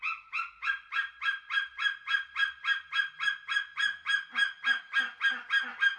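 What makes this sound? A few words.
animal call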